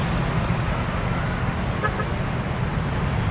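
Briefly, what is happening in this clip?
Steady road traffic of cars, vans and motorcycles driving past close by, a continuous low rumble.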